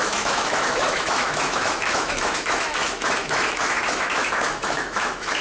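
Guests applauding: many people clapping at once, easing off toward the end.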